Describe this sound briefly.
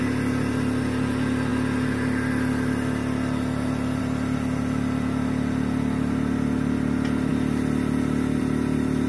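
Disco DSC 141 spinner machine running.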